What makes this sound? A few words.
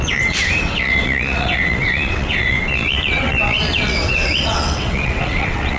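bird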